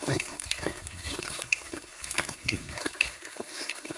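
Footsteps of people walking down a paved asphalt road, short sharp scuffs and taps about two to three a second, with faint voices.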